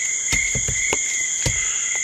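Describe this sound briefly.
Tropical rainforest animal chorus.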